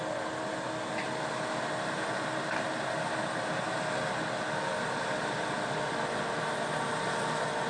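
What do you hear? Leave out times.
John Deere 750K crawler dozer and 200D excavator at work, their diesel engines running steadily with a held whine over the engine noise.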